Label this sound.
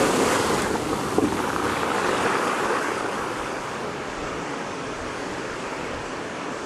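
ocean waves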